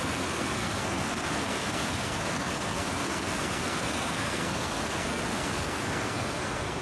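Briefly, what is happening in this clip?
Waterfall cascading down many tiers of rock, with white water rushing over boulders below.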